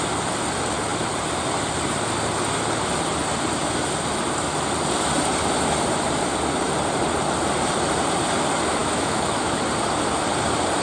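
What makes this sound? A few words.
boat engine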